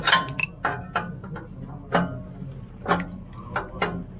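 Irregular sharp metallic clicks and taps as a small screw and fingers work against the tip of a chrome motorcycle exhaust pipe, fitting a dB killer baffle.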